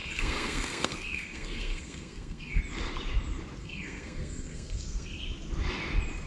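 A bird calling again and again in the woods: short notes that drop in pitch, roughly one a second, over a faint low rumble.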